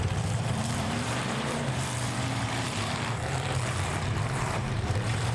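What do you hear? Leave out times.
Several full-size V8 demolition derby cars' engines running together at a loud, steady drone, revved again and again so the pitch keeps rising and falling.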